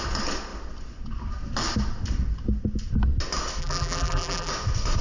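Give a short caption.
Airsoft guns firing in an indoor arena.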